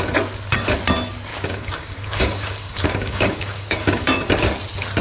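A spatula stirring a thick, nearly cooked onion and chili masala in a metal kadhai, with irregular scrapes and knocks against the pan, some ringing briefly, over the masala sizzling.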